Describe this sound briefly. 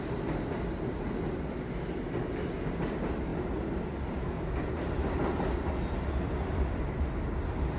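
R68 subway train pulling out of the station, with a steady rumble and wheel clicks that grow louder as it picks up speed.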